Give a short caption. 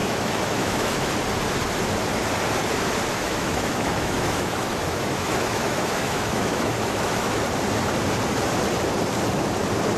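Ocean surf breaking and washing among rocks on a beach: a loud, steady rush of water.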